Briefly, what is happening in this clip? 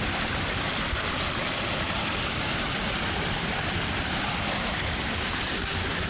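Small waterfall spilling over rocks into a pond: a steady splashing rush of water.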